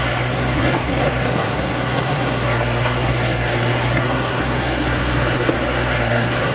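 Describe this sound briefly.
John Deere 2025R compact tractor's three-cylinder diesel engine running steadily at a constant speed.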